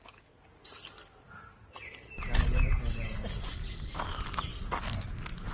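Footsteps with a low rumble, starting about two seconds in after a near-silent stretch.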